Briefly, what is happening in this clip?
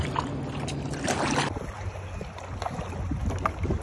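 Kayak paddle strokes splashing through the water, with wind rumbling on the microphone.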